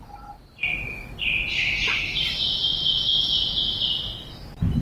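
A high, continuous bird call, about three and a half seconds long, beginning about a second in and stepping up in pitch at its start.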